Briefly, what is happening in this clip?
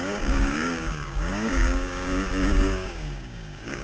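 Husqvarna TC 250 four-stroke single-cylinder motocross engine, heard close from onboard, revving up and dropping back again and again as the rider accelerates and shifts around the track, over a low rumble from the ride.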